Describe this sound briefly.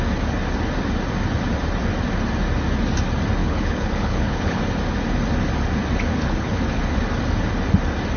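Steady low rumble and hiss inside a car's cabin from the idling engine and ventilation.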